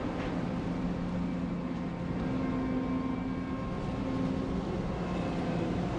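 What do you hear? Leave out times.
A steady mechanical drone with two held low tones over a noisy rumble.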